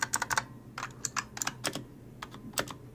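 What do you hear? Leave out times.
Keys of a Razer Huntsman keyboard with clicky opto-mechanical switches being typed on: sharp clicks in irregular quick bursts and single strokes.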